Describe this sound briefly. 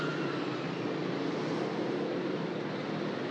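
Busy street traffic.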